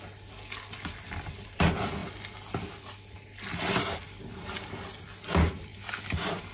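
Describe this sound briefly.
A gloved hand kneading sticky glutinous rice flour dough in a stainless steel bowl, with irregular soft squishes and taps.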